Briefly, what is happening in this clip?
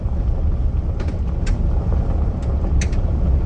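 Steady low rumble of a pickup truck's engine and tyres heard from inside the cab while driving on an unpaved road, with a few sharp clicks.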